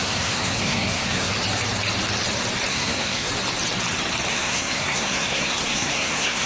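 Wontons deep-frying in hot oil in an electric skillet: a steady sizzle of bubbling oil, with a faint low hum underneath.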